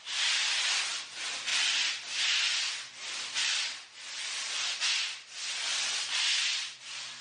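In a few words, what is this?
scrub brush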